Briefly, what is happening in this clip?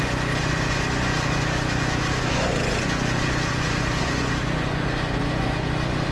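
An engine running steadily at constant speed, a continuous low hum with no change in pitch.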